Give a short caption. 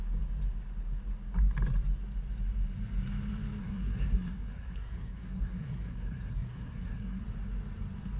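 Low rumble of a small SUV driving slowly over full speed bumps.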